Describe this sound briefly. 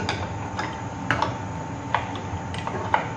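Ratchet wrench and spanner clinking on the steel flange nuts and bolts of a pump pipe's rubber expansion joint as they are tightened.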